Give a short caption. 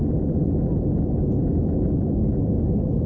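Steady, deep cabin roar of an Airbus A321-231 in flight, heard from a window seat behind the wing: the noise of its IAE V2500 engines and the airflow over the fuselage, even and unchanging.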